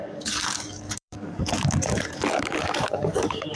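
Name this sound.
handling noise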